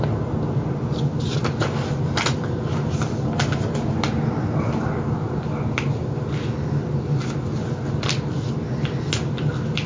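Sheet of paper being folded and creased by hand: scattered soft crinkles and clicks over a faint low hum.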